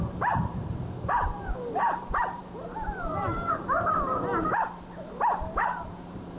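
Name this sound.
dog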